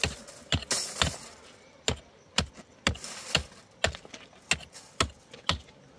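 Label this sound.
tool strikes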